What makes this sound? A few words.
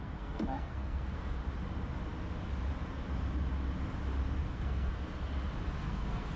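engine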